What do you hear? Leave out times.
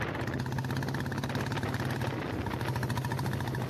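Royal Enfield Bullet's single-cylinder engine idling steadily, heard at the exhaust silencer; the engine is freshly rebuilt with a heavier crankshaft fitted, which is meant to give it a heavier thump.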